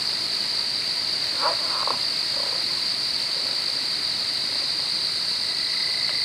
Lost Maples State Park, TX, USA - Night Insects, Frogs & Birds
Recorded with a pair of DPA4060's into a Marantz PMD661
Vanderpool, TX, USA, October 2015